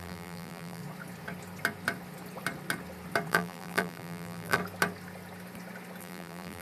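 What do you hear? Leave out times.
Aquarium water trickling over a steady low electric hum from the tank equipment.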